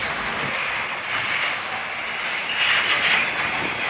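Container freight train wagons rolling past, wheels running on the rails with a steady rushing, hissing noise that swells briefly about three seconds in.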